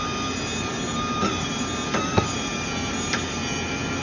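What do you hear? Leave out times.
Integy T3 1:10 scale wireless Mega Winch's small electric motor and gearbox whining steadily as it reels in its cable under load, hoisting three RC crawler tires on metal rims chained together.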